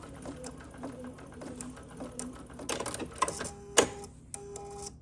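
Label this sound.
embroidery machine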